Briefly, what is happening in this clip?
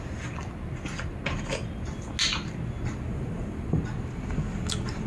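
Plastic cap of a portable mini juicer bottle being twisted open and taken off, with faint scattered clicks and scrapes.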